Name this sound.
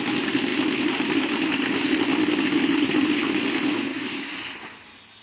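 machine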